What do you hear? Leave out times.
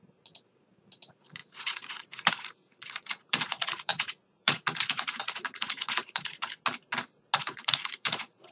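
Computer keyboard typing.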